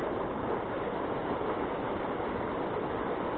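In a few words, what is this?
water outflow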